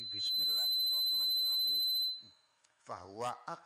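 Public-address microphone feedback: a loud, steady high-pitched tone that swells up, holds for about two seconds and dies away about halfway through, over a man's voice.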